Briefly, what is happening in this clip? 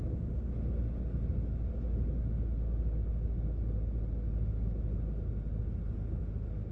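Truck cab interior while cruising on a highway: a steady low rumble of the diesel engine and road noise.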